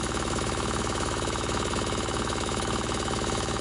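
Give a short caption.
8 HP '180 model' Chinese single-cylinder diesel engine running steadily just after starting.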